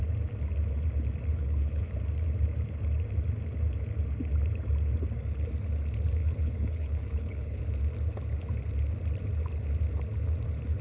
SBG, Gorg Negre - Torrent del Infern (hidro1)
Exploración con hidrófonos del torrente y la cascada.